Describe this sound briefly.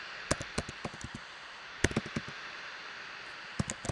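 Typing on a computer keyboard: short runs of quick key clicks, one cluster after another, over a steady hiss.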